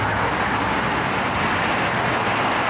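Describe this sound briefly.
Steady rushing road-traffic noise.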